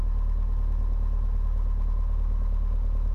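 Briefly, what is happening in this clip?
Piper PA-28-140 Cherokee's four-cylinder Lycoming piston engine idling steadily with the aircraft at a standstill, heard from inside the cabin as an even, deep drone.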